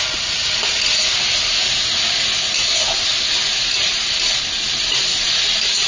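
Chopped taro stems sizzling in oil in a wok while a metal spatula stirs them, its scrapes and taps against the pan coming roughly once a second over a steady hiss.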